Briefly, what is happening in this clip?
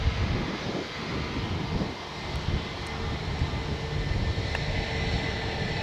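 Airbus A321's IAE V2500 jet engines running as the airliner rolls along the runway after landing. It is a steady, dense rumble with a faint steady whine on top.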